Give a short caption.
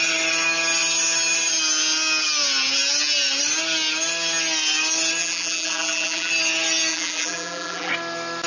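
A sliding compound miter saw cutting through a wood plank in loud bursts.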